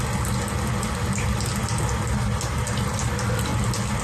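Water running steadily from a bathroom tap, with a few faint soft ticks.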